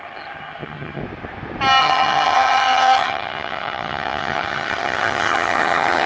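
ChS7 electric locomotive's horn sounding one steady blast of about a second and a half, then the rushing noise of the train approaching at speed, growing steadily louder.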